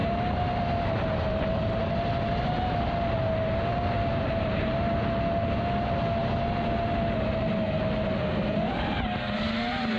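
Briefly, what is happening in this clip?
FPV quadcopter's iFlight Xing-E 2207 brushless motors and propellers whining at a steady pitch in fast low flight, over wind noise on the onboard camera's microphone.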